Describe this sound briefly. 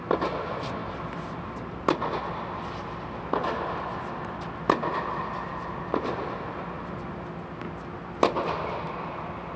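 Tennis ball being hit back and forth in a rally.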